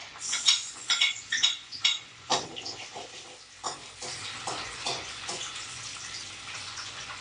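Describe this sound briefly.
Garlic and onion frying in oil in a wok, a metal ladle clinking and scraping against the pan as they are stirred.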